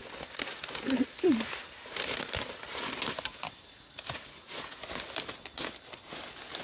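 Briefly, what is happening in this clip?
Irregular crinkling and crackling, with sharp clicks and rustles coming at uneven intervals, like something dry being handled or crumpled.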